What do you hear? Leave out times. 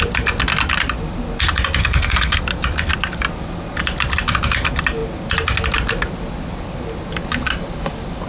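Typing on a computer keyboard in quick runs of keystrokes broken by short pauses.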